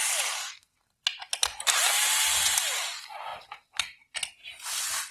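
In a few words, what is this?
electric screwdriver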